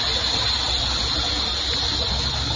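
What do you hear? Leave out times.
Steady high-pitched insect chorus over a constant hiss.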